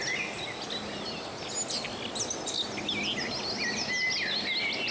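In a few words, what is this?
songbird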